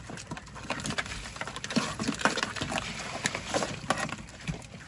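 Hands in cotton work gloves sorting through a wet pile of net catch mixed with leaves and plastic bags: rustling and crinkling with many small, irregular clicks and taps.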